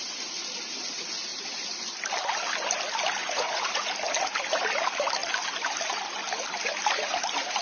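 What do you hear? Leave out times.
Shallow rocky stream running over stones.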